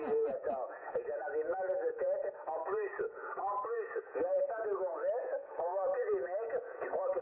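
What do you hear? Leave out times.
A distant station's voice received in upper sideband on a Yaesu FT-450 transceiver tuned to CB channel 27, narrow and tinny, talking without a break and hard to make out.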